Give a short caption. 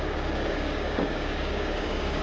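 Heavy-duty 75-ton rotator tow truck's diesel engine running steadily, powering the hydraulic winches during a winch-out, with a low drone and steady hum.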